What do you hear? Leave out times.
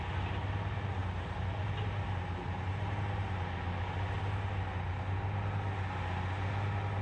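Large tractor's diesel engine running steadily with a deep hum.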